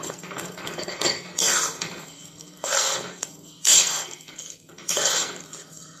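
A metal spoon scraping and stirring a thick moong dal halwa mixture around a kadhai, in about five separate strokes a little over a second apart, the sharpest about three and a half seconds in. The mixture is stirred without pause so it does not form lumps or burn.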